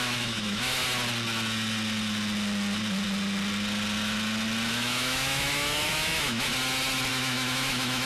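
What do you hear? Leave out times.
327cc two-stroke single-cylinder engine (a bored-out Honda TRX 250R motor) of a Honda CR race bike at speed on track. Its pitch sinks and climbs again over and over as the throttle is shut for corners and reopened on the exits, with a few sudden jumps in pitch at the gear changes.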